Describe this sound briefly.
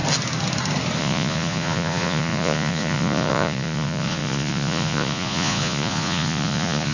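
Many motocross bikes' engines running together in a dense, steady din as a large field of dirt bikes rides off in a mass start.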